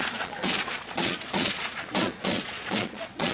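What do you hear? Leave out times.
Gunfire.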